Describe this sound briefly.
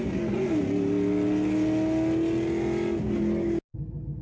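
2002 Camaro Z28's LS1 V8 through long-tube headers and a free-flowing exhaust, heard inside the cabin under hard acceleration, its pitch climbing with two brief dips.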